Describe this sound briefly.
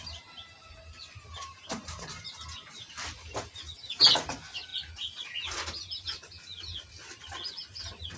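Chickens peeping and chirping, with many short high-pitched calls throughout.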